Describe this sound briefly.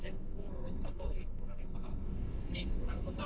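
Audi A6 2.8 V6 heard from inside the cabin while driving on the road.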